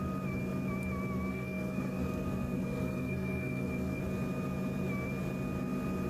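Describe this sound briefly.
Steady loud jet noise inside the cabin of an Embraer ERJ-145: the low rumble of its rear-mounted Rolls-Royce AE 3007 turbofans, with a steady high engine whine that dips slightly now and then.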